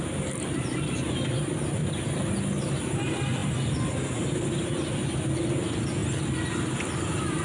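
A steady low engine drone, with a few faint bird chirps over it.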